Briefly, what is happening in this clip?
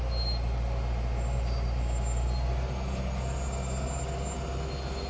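LAZ A183D1 city bus under way, heard from inside.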